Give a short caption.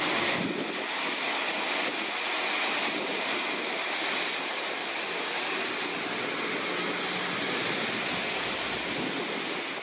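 Diesel multiple unit (Alstom Coradia LINT) pulling out and passing close by, its diesel engines running under power as it moves off and draws away.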